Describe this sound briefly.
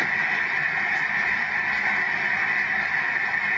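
Steady applause from a crowd in a large chamber, heard through a television's speaker.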